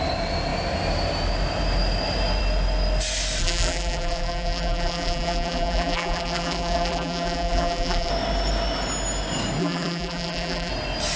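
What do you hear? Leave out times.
Freight train wheels squealing against the rails as the train rolls slowly past, a long high squeal that drifts slowly in pitch over the low rumble of the diesel locomotives.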